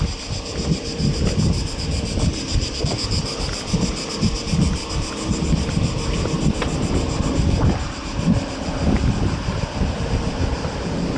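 Wind buffeting the microphone in uneven gusts. A high, fast-pulsing buzz runs in the background and fades about eight seconds in.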